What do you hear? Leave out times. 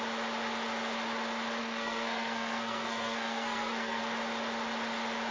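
Hot-air popcorn popper running steadily with green coffee beans in its roasting chamber, its fan giving a loud whir over a steady hum.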